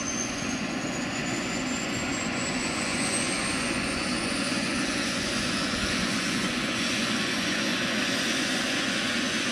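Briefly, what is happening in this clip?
Eurocopter EC135 helicopter's twin turbine engines and rotors running up on the ground before lift-off: a turbine whine climbing slowly in pitch.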